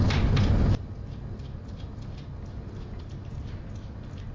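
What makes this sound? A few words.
cat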